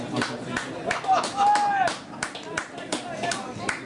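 Scattered hand-clapping from a small crowd of spectators, with voices talking and a short drawn-out call about halfway through.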